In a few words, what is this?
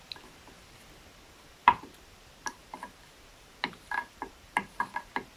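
spoon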